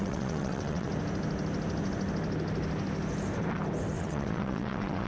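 Gyrocopter's engine and propeller running steadily in cruise flight, heard from the cockpit as a constant drone with a rush of noise over it.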